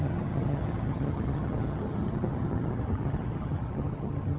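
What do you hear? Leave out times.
Road traffic on a town street: a steady rush of passing cars that slowly fades.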